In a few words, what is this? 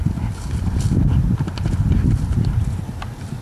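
horse hooves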